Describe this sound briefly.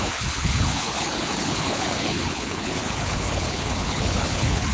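Car tyres hissing steadily through standing water on a flooded road, over a low road rumble.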